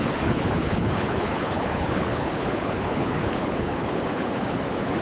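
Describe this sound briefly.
Steady rushing noise of ocean surf on a beach, mixed with wind on the microphone.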